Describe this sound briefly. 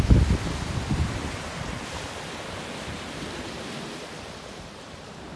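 Sea surf breaking on rocks and washing onto a cobble beach, swelling and easing with each wave. Gusts of wind buffet the microphone several times.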